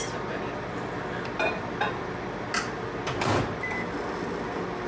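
Several light clinks and knocks, the loudest about three and a half seconds in, from a glass pouring cup and tools while molten soft plastic is hand-poured into a swimbait mold. A steady low hum runs underneath.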